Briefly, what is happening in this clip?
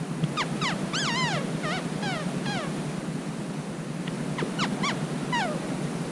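Tree squirrel alarm calls in three bouts.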